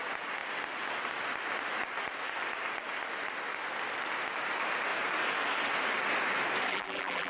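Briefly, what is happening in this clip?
Congregation applauding, a dense and steady clapping of many hands.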